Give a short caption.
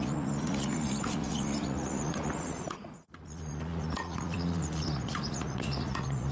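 Tennis ball struck by a racket, sharp irregular pops in a forehand volley drill, over a steady low hum with birds chirping.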